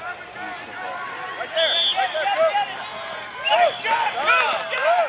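Indistinct shouting from several people at once: many short overlapping calls, loudest from about one and a half seconds in until near the end.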